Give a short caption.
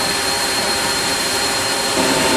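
Handheld electric drill boring a quarter-inch bit into the steel frame of a truck to clear the centre of a pilot hole.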